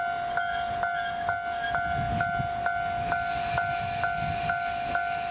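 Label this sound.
crossing bell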